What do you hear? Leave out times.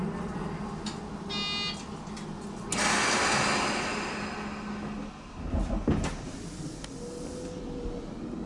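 Tobu 10030-series train's doors sliding shut with a hiss and thud.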